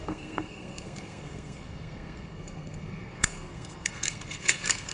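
Crinkling and clicking of a smartphone's plastic protective wrap and cardboard box as the phone is lifted out and unwrapped by hand. There are a couple of light clicks early on, a sharp click about three seconds in, and a run of crackling near the end, over a steady low hum.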